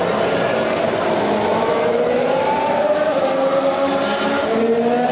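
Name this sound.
race car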